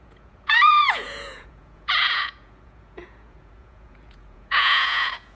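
A woman's wordless vocal noise: a high, wavering squeal about half a second in, then two breathy, hissing shrieks, the second followed by a short falling whine near the end. It is meant to express excitement and anxiousness at once.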